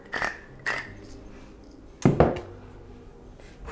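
Pepper mill grinding in two short strokes, then a single sharp knock about two seconds in as something hard meets the counter.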